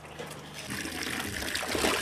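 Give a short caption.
Water running from a tap, first as a trickle.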